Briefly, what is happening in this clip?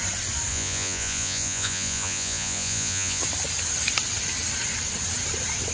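Steady high-pitched insect buzz.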